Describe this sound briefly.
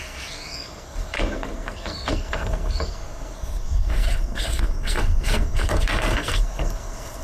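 Knocks and clatter of plastic appliance filters and parts being set down and handled on a wooden table, loudest in the later half. Birds chirp faintly in the background.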